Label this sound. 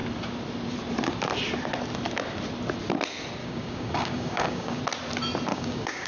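kitchenware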